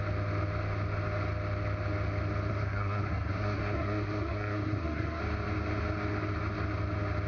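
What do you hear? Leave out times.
Airboat's engine and propeller running steadily at cruising speed: a loud, constant drone that holds the same pitch throughout.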